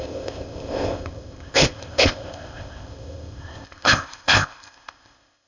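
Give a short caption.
Airsoft electric M4-style rifle (G&G Predator AEG) firing: a single shot.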